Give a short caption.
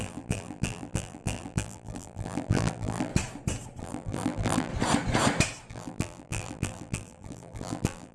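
A 6 hp Cérès M1K series 2 single-cylinder stationary engine of about 1924 running: a fast, even mechanical clatter.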